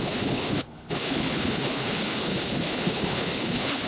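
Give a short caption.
Airbrush spraying in bursts.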